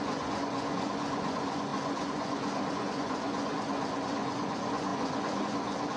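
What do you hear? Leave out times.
Lorry-mounted crane's engine running steadily at one constant speed, with a steady hum, while the crane takes the weight of a lift.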